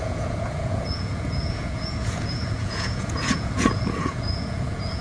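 A small bird repeats a short high note about twice a second. Two sharp clicks come a little before four seconds in, the loudest sounds, as a brass spirit burner is handled.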